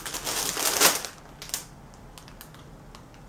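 Parcel packaging crinkling and rustling as it is handled, for a little under two seconds, then only a few faint ticks.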